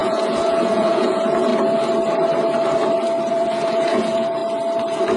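Electric stainless-steel meat grinder running with a steady motor whine as meat is pushed through it and extruded through the plate, with a few light clicks along the way.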